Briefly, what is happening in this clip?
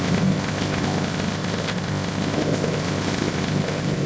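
Room tone dominated by a steady low hum, with a few faint clicks scattered through it.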